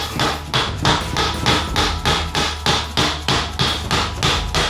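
A hammer tapping fast and evenly, about three to four taps a second, driving a new plastic hyfax wear slide along a snowmobile skid rail.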